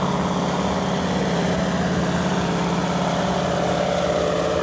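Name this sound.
truck engine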